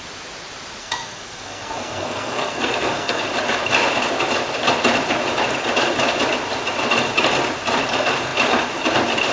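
AEG Lavamat 86760 front-loading washing machine starting a wash turn: a click about a second in, then the drum motor starts and the wet laundry tumbles and sloshes, with a steady motor whine and irregular clatter.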